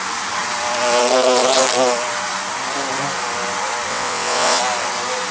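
Honeybees buzzing around their hives, a steady hum of many wings with wavering pitch. The buzz swells louder for about a second near the middle, then settles back.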